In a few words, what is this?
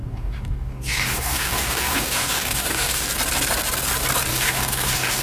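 hose spray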